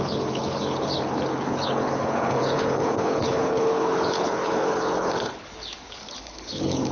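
Onion frying in oil in a skillet: a steady sizzle full of fine crackles that drops away for about a second near the end, then comes back. A low steady hum runs underneath.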